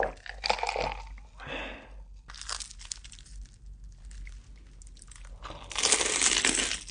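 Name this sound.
eating sounds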